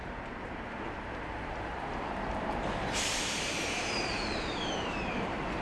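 Tokyo Metro 05 series subway train's air brakes releasing with a sudden loud hiss about three seconds in, with a falling whistle in the hiss, as the train starts to pull away. A steady rumble of the standing train lies underneath.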